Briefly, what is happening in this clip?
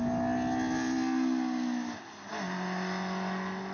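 Peugeot 106 sprint car's 1600cc four-cylinder engine accelerating hard past, its note climbing in pitch as it approaches.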